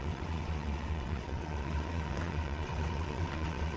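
Pickup truck's V8 engine idling steadily, a low even hum.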